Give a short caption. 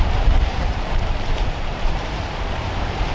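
Boats running through rough inlet water: engine noise and the rush of waves and wake blend into a steady roar, with strong wind buffeting the microphone.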